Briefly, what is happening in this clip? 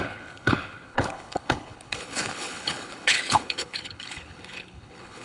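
Wooden baton hammering the back of a hatchet that is set into a log, batoning it to split the wood.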